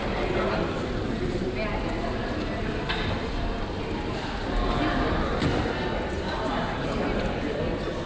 cologne, rheinauhalbinsel, schokoladenmuseum, foyer
sonntäglicher ansturm auf das schokoladenmuseum, morgens - kassenpiepsen und eine durchsage
soundmap nrw - social ambiences - city scapes - topographic field recordings